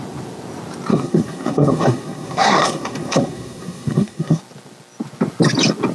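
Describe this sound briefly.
Knocks, clicks and rustling from someone moving about in a Toyota pickup's cab and opening the driver's door.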